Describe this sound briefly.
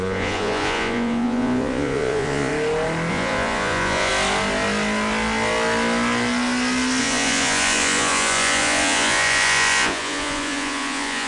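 Big-cam, naturally aspirated Toyota 4A-GE 1.6-litre twin-cam four-cylinder on individual throttle bodies, making two full-throttle dyno pulls.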